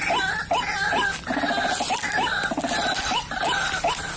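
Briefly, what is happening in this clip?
White-breasted waterhen (ruak-ruak) calls.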